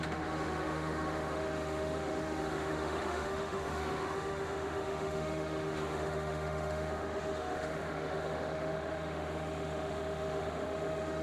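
John Deere 1025R compact tractor's three-cylinder diesel engine running steadily at working speed while the front loader pushes and carries dirt.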